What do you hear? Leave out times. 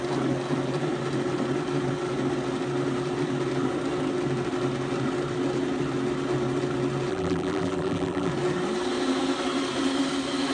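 Blendtec blender motor running its smoothie program, blending a jar of fruit, spinach and water.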